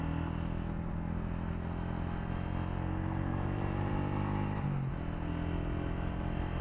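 Honda CG 125 SE's single-cylinder four-stroke engine running under way, its pitch climbing slowly as the bike picks up speed, then dipping sharply about four and a half seconds in before climbing again.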